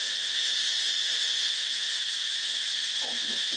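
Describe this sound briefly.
Steady high-pitched drone of a forest insect chorus, with a few short low calls or voices breaking in now and then.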